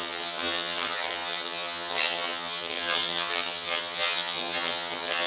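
A crowd of koi thrashing at the surface of a pond, a continuous rush of churned, splashing water with several sharper splashes scattered through it.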